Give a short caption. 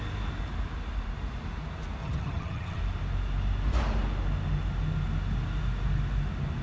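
Car engine and tyre noise heard from inside the cabin as the car climbs a parking-garage ramp under load: a steady low rumble.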